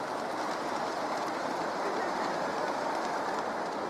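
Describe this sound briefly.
Garden-scale model trains rolling along their track: a steady rushing rumble with a few faint clicks.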